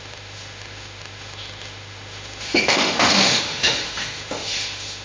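A sudden loud burst of crackling noise about three seconds in, dying away in a few smaller crackles over the next two seconds.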